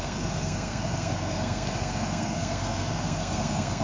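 Swaraj combine harvester's diesel engine running steadily as the machine moves slowly along at low speed.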